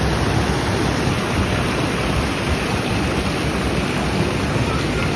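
Water from a small rock cascade pouring steadily and splashing into a pool.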